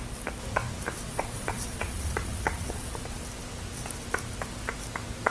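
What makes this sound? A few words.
makeup brush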